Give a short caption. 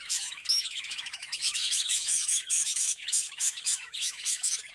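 Budgerigars chirping and chattering.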